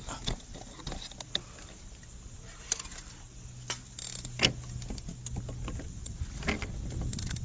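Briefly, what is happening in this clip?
Fishing reel clicking and rattling as it is cranked, with scattered sharp clicks.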